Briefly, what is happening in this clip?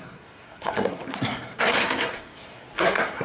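Handling noise from a metal amplifier case and chassis being lifted and moved on a workbench.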